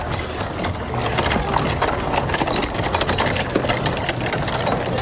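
Small go-kart engine running steadily while driving, with frequent clicks and rattles from the kart on a dirt and gravel path.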